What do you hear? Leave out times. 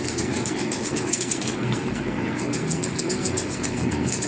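Curved chunking shears snipping through a Shih Tzu's facial fur.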